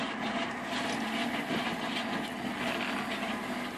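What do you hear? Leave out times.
Crab-fishing boat's engine running steadily: a constant drone with a dense hiss and fine crackle over it.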